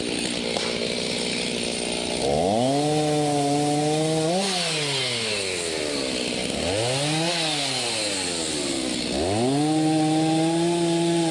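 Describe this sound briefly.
Stihl MS 290 Farm Boss chainsaw bucking a dead pine trunk. It is revved up and held at full throttle for three cuts.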